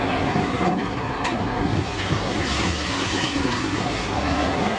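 Wheel loader's diesel engine running under load with a steady whine, over a continuous rush of rubble pouring out of its raised bucket.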